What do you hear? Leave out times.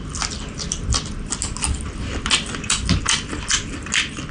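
Close-miked eating sounds: a person biting and chewing food.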